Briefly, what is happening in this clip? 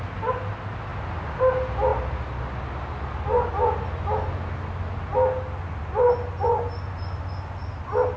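A dog barking over and over in short, yippy barks, often two or three in quick succession, with brief pauses between runs.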